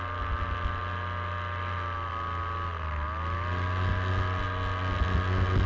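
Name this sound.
paramotor engine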